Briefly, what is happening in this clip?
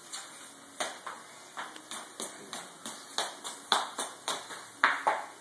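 A toddler's footsteps on a laminate wood floor.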